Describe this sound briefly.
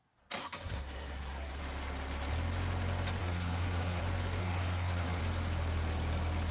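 Bobcat S175 skid-steer loader's diesel engine running hard, its revs rising and falling as the machine works itself through soft, loose dirt where it seemed stuck.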